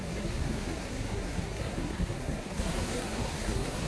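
Sea surf washing and breaking against shoreline rocks, a steady rushing wash, with wind noise on the microphone.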